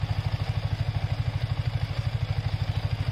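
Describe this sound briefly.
Motorcycle engine idling in gear, turning the raised rear wheel and chain.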